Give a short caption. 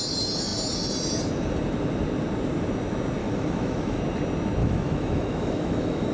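LNER Azuma express train rumbling along the track.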